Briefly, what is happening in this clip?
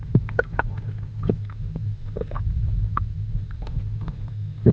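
Water washing against a small electric spearfishing float and wind buffeting the camera microphone as the float moves across the water: a steady deep rumble.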